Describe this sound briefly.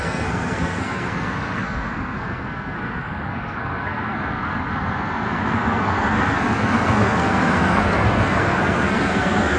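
Steady outdoor background noise of road traffic, swelling and fading as vehicles pass.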